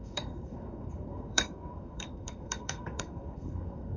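A metal spoon clinking against a ceramic mug of foamy latte: about eight light, ringing clinks, the loudest about one and a half seconds in, then a quicker run of lighter ones near the end.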